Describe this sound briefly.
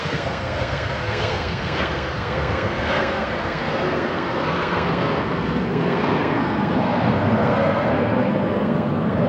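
A Boeing 727-200's three Pratt & Whitney JT8D turbofans running at takeoff power during the takeoff roll.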